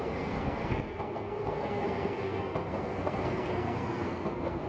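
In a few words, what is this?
electric train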